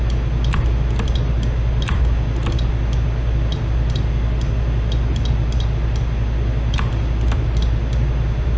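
Scattered computer mouse and keyboard clicks, a few at a time with gaps between, over a steady low hum.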